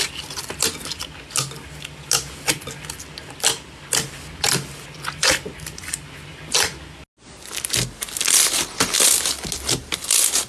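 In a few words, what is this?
slime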